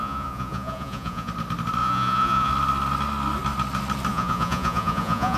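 Yamaha PW80's small single-cylinder two-stroke engine running as the dirt bike is ridden across grass, getting louder from about two seconds in as it comes closer, with a fast, even pulsing near the end.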